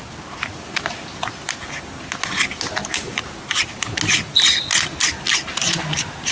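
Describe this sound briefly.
Sharp, irregular plastic clicks and ticks from a black camera zoom lens being handled, its barrel and rings being twisted.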